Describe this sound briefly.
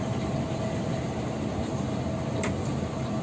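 Steady drone of an intercity coach bus's engine and road noise heard inside the cabin while cruising on a highway.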